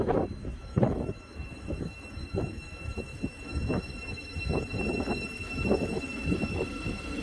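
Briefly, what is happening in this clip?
Thameslink Class 700 electric multiple unit moving off along a platform.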